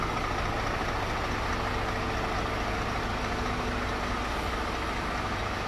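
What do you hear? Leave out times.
Scania truck diesel engine idling steadily.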